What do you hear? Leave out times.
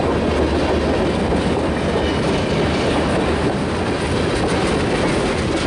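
Freight locomotives, an EMD SD45-2 leading an SD40-2, rumble past under power. The air horn sounds two long blasts, a short and a long: the standard grade-crossing signal.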